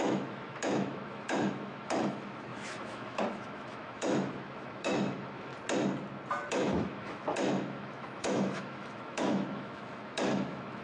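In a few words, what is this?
hammer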